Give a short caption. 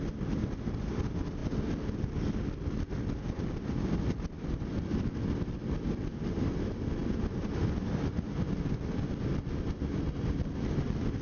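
Kawasaki motorcycle riding at road speed: steady wind rush over the microphone mixed with engine and road noise.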